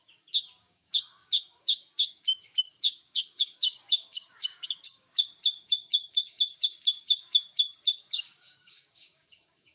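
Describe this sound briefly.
Black-headed bulbul (kutilang sutra) singing.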